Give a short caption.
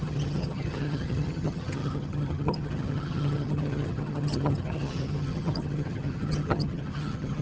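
Small boat moving across a lake: a steady low rush of water and wind on the microphone, with light clicks and knocks coming irregularly throughout.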